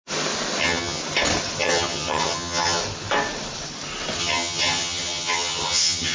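Liver frying in a pan, sizzling, while a utensil stirs it and knocks and scrapes against the pan many times at an uneven pace. There is a short dropout at the very start.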